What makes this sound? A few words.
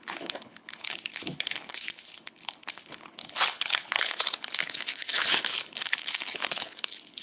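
card pack wrapper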